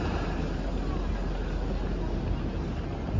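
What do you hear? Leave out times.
Busy city street ambience: passers-by talking over a steady low rumble.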